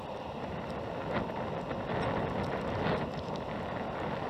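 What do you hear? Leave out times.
Strong gusty wind buffeting the microphone: a rushing rumble that swells and eases with each gust.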